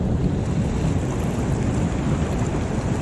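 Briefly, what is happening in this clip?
Fast whitewater rushing steadily through a lake's spillway inlet.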